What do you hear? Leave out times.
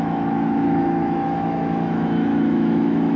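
Stopped New York City subway train with its doors open, its onboard equipment humming steadily in several held tones.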